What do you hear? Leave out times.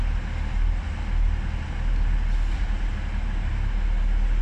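Diesel multiple unit's underfloor engine running with a steady low rumble.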